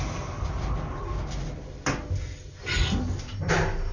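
Kone lift car's stainless-steel sliding doors running shut with a low rumble, meeting with a thump about two seconds in. Further brief knocks follow near the end.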